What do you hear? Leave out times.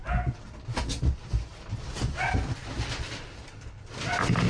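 A dog barking a few short times, with paper rustling and the knocks of a cardboard box being unpacked.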